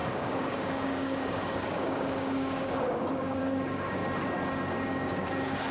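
Heavy industrial machinery running: a loud, steady mechanical din with a low hum that swells and fades over and over.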